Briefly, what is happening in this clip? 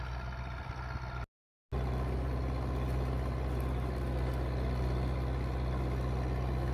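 Zetor 6211 tractor's diesel engine running steadily under load while pulling a plough.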